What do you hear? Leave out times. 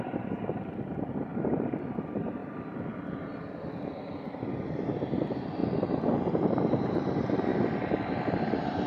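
Daher TBM 700's Pratt & Whitney Canada PT6A turboprop and propeller running at taxi power: a steady propeller drone with a high turbine whine.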